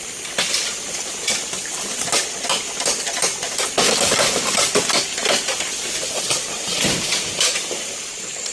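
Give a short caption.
Bamboo being cut and handled.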